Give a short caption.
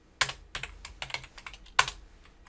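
Computer keyboard typing: a short run of key clicks.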